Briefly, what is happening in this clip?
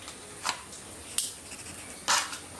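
A metal spoon clinking and scraping against a stainless steel bowl as thick yogurt is spooned in.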